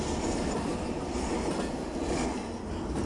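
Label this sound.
freight train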